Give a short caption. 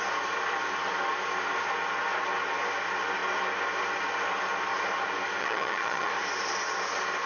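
Wood lathe running at a steady speed, its motor whine holding one pitch, while abrasive is held against the spinning pen blanks, giving an even rubbing hiss: the pen is being sanded on the lathe.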